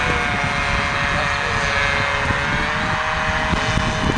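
Radio-controlled model Cessna 182 flying overhead, its motor and propeller giving a steady distant drone whose pitch shifts slightly. A low rumbling noise runs underneath.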